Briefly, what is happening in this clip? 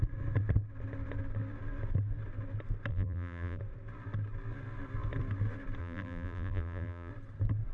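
Yamaha DT175 single-cylinder two-stroke dirt bike engine running steadily under way, with frequent short knocks.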